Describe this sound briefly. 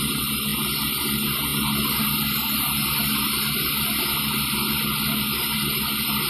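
Tractor and trailer-mounted machine engines running steadily together under a loud, constant rushing hiss, like air or water being pushed through.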